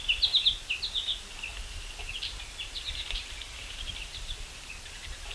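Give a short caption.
Wild birds chirping and calling, many short high notes in uneven clusters.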